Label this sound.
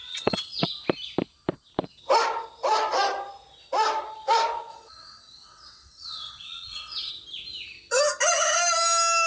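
rooster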